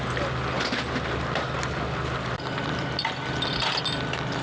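Sharp metallic clinks and knocks, several spaced about a second apart, from firefighters handling and coupling hard suction hoses, over a steady low engine hum.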